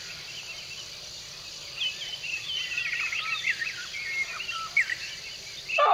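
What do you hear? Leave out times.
Many small birds chirping and twittering in quick, overlapping calls over a steady high hiss.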